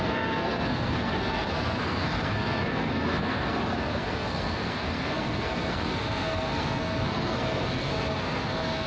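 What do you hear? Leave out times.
Jet airliner climbing out after takeoff: engine roar fading away with a steady whine.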